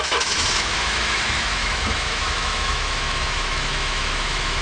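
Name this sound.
car engine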